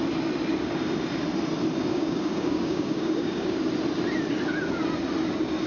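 Twin-engine jet airliner taxiing, its engines making a steady, continuous rumble with a low hum.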